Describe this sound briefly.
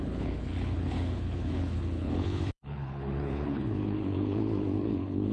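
ATV (quad bike) engines running and revving, rising and falling in pitch with the throttle.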